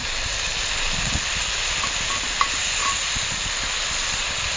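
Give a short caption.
Bacon frying in a cast-iron skillet: a steady sizzle, with a few light clicks as tongs turn the strips in the pan.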